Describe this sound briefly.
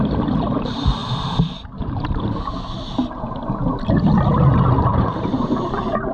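Scuba diver's regulator breathing heard underwater.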